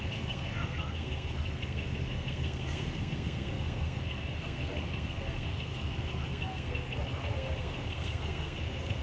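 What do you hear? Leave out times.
Emergency vehicle engines idling steadily, a low hum with a constant high-pitched whine above it, while indistinct voices of responders talk in the background.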